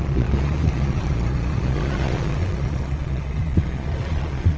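Wind rumbling on the microphone over the steady low drone of a boat's motor, with a couple of soft knocks near the end.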